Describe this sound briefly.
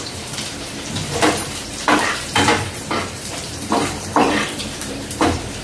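Chopped garlic sizzling in hot oil in a frying pan.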